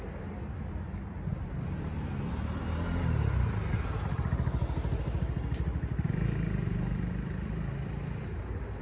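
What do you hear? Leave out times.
A motor vehicle passing by.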